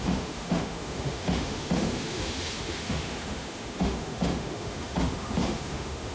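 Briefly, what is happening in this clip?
Tobu 100 series SPACIA electric train passing slowly through a station.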